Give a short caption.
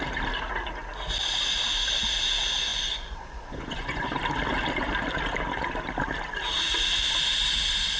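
A diver breathing through a scuba regulator underwater.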